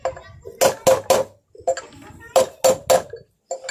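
Hammer striking a steel chisel set against a motorcycle wheel bearing, tapping the bearing down into its seat in the wheel hub. Sharp metallic strikes come in two quick runs of three.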